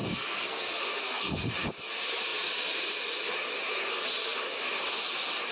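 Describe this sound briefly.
Handheld hair dryer with a concentrator nozzle blowing steadily at full power.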